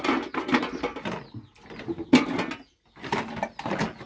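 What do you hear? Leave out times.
Metal dishes and cups clinking and clattering as they are stacked into a metal cooking pot (sufuria), with a woman talking over it.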